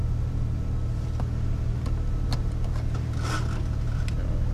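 Jeep Wrangler TJ engine running low and steady at trail-crawling speed, with a short hissing noise about three seconds in.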